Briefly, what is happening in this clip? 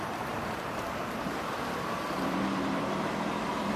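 Road traffic: diesel truck engines and tyres running past, a heavy fire engine among them, with no siren sounding.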